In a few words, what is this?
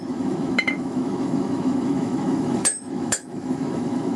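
hammer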